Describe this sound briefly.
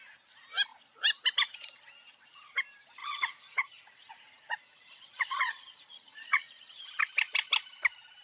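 Moorhen calling.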